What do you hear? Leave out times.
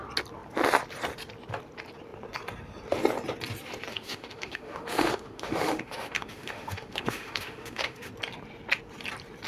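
Close-miked eating of dahi bhalla: irregular wet chewing and biting, with crunching from the sev topping. Metal spoons clink and scrape against paper plates as bites are scooped up.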